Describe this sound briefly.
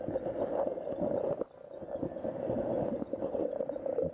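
Muffled underwater noise picked up by a camera microphone held underwater.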